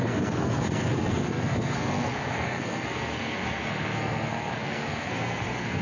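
Wind buffeting the microphone over a steady low rumble of passing traffic. The buffeting is heaviest at the start and again near the end.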